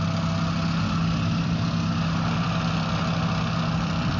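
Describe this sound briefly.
The Honda 690 V-twin engines of a Breeze 420 hovercraft running steadily at cruising power, with the rush of the propeller fans and air.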